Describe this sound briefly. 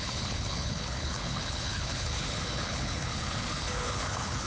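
Small wood fire crackling, with scattered sharp pops over a steady low rumble.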